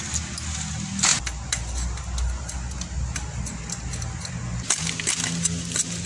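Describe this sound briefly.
Machete blade cutting and stripping rattan stalks to get at the edible shoot: irregular sharp cracks, chops and scrapes, with rustling of fronds and dry leaves.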